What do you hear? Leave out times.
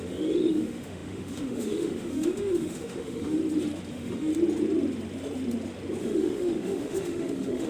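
Many domestic fancy pigeons cooing at once in a loft, a dense, continuous chorus of overlapping low coos.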